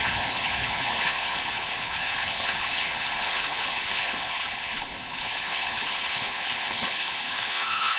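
Ground fountain firework spraying sparks with a steady, loud hiss.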